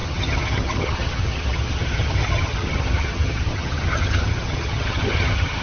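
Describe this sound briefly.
Water splashing and lapping around a kayak hull as it is paddled through shallow water, over a steady low rumble of wind on the microphone.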